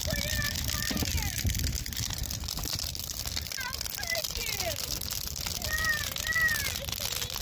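A large bonfire of wooden crates and boards crackling and popping steadily, with high voices calling and squealing over it every second or two.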